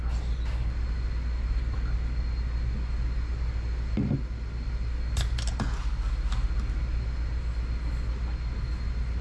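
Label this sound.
hum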